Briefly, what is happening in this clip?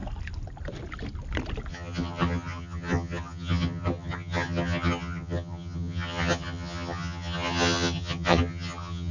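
Water lapping and slapping irregularly against the hull of a drifting jetski, over a steady low rumble.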